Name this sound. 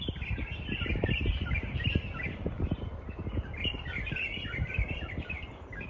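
bird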